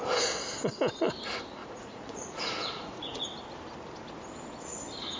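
Steady outdoor background noise, with three short pitched calls in quick succession about half a second in.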